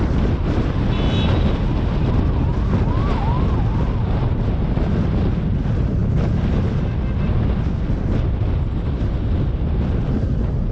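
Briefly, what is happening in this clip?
Steady road and wind noise from a car driving along a city boulevard.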